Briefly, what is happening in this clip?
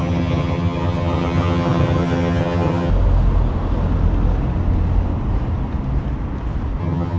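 Street traffic.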